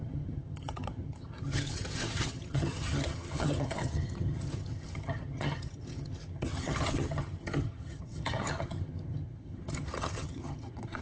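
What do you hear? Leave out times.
Small cardboard toy boxes and packaging being handled and opened by hand: rustling, crinkling and scraping of card in two spells of sharp crackles.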